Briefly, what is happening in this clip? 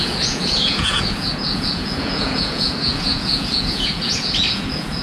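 Insects chirping in a steady, pulsing high trill that runs on without a break.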